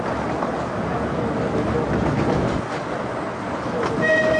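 A 15-inch gauge miniature train running, heard from an open carriage: a steady rumble of wheels on the track. Just past four seconds in, the locomotive sounds a steady toot, the loudest sound here.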